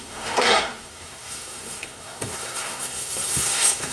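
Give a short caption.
Kitchen dishes, wooden boards and cabinet fittings being handled: clattering and knocking in two long bursts, with a few single knocks between.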